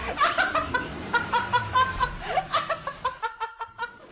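A young woman laughing hard in rapid, high-pitched bursts, about four a second, trailing off near the end.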